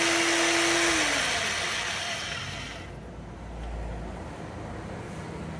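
Electric demolition hammer with a flat chisel bit running with a loud motor whine, then winding down and stopping about two to three seconds in.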